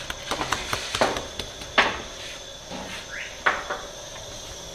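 Hands slapping and pressing sangak dough on a wooden peel: a few sharp slaps and knocks, the loudest about two seconds in.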